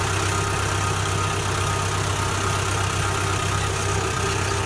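Tractor engine idling, a low, even drone that holds steady throughout.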